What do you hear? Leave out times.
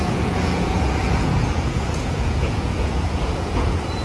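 Hiroshima Electric Railway streetcars and road traffic passing on a city street: a continuous low rumble of trams and motor vehicles.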